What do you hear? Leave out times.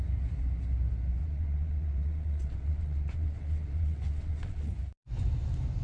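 Steady low rumble of a double-decker coach cruising on the highway, heard inside the upper-deck passenger cabin.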